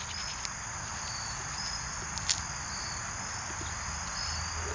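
Crickets trilling steadily: a continuous high-pitched trill with short chirps repeating over it, and a single sharp click about halfway through.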